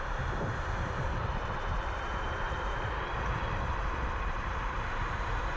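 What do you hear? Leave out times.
Bluetran Lightning 72V electric scooter in motion: a steady rush of wind on the microphone and tyre noise, with a faint high whine.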